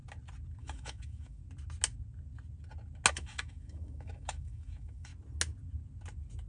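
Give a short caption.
Handling of a Sony MZ-1 MiniDisc recorder: scattered sharp plastic-and-metal clicks as a copper contact plate is seated in the battery compartment.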